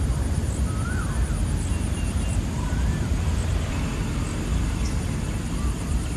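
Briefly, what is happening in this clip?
Evening birds and insects at a reservoir.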